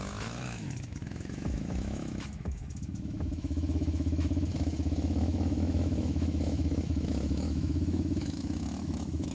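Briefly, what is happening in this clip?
Sport quad (ATV) engines revving and passing by, the sound changing abruptly a couple of times.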